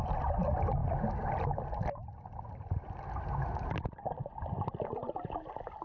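Water heard underwater through an action camera's housing: a muffled rushing and bubbling with scattered sharp clicks.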